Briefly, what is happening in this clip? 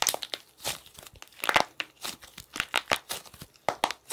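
Hardened plaster clay crunching and crackling as hands squeeze and break it up inside soft clay: a dense, irregular run of small sharp cracks.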